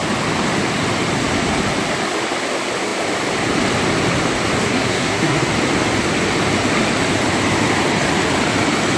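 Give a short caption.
Water of the Selkefall, a small waterfall, rushing over rock steps and rapids.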